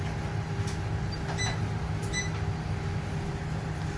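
Steady low hum of room noise, with two faint short high tinks, one about one and a half seconds in and one just past two seconds.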